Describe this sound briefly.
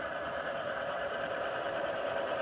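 Garden-scale model diesel locomotive and its freight cars running past on track: a steady whir of the electric motor and gears mixed with the clatter of wheels on the rails.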